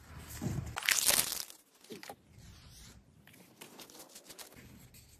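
Pokémon booster pack's foil wrapper torn open, a short crinkly tear about a second in, followed by faint rustling and light clicks as the cards are handled.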